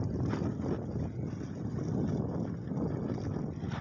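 Motorcycle engine running while riding, with wind noise on the microphone.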